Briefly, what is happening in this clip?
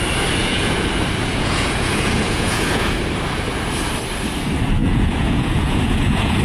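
Ocean surf breaking and washing over a rocky shore, with wind buffeting the microphone.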